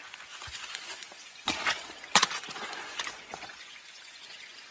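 A few footsteps and scuffs on a wet, rain-soaked mountain trail, the loudest about two seconds in, over a faint steady trickle of running water.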